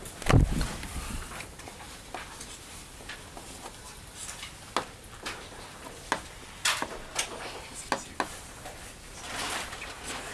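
A heavy thump about half a second in, then scattered light knocks and clicks, about a dozen spread irregularly.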